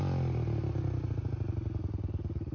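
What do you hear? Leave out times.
Honda Gorilla Z50J's small four-stroke single-cylinder engine running through an aftermarket full exhaust.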